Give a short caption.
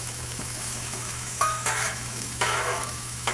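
Sweet potato chunks sizzling in oil on a Blackstone steel flat-top griddle. Metal spatulas scrape and clack against the griddle as they turn the pieces.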